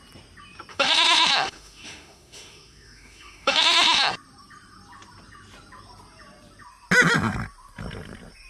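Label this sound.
farm animals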